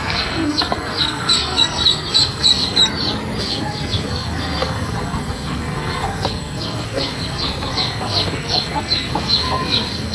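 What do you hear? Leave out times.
Domestic ducklings peeping: a long run of short, high, rapidly repeated peeps.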